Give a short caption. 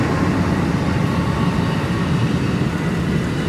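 Amtrak passenger train passing.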